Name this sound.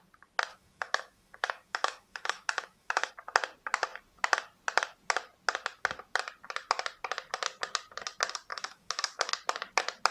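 fingernail tapping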